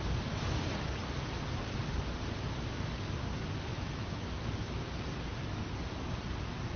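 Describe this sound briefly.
Typhoon: heavy rain pouring and strong wind blowing steadily, with gusty low rumbling underneath.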